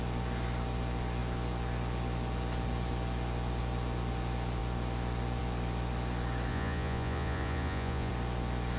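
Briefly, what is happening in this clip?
Room tone of a silent pause.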